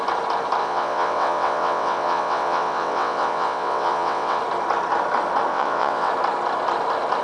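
Bridgeport vertical milling machine taking a hand-fed pass with an end mill along an 85-3-5 bronze casting: a steady running and cutting sound with a regular ticking about six times a second. The machinist blames a bad end mill for the rough finish of these cuts.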